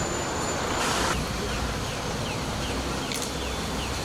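Street ambience: a steady low traffic rumble with a short hiss about a second in. From about a second and a half on, a run of short falling chirps repeats about twice a second.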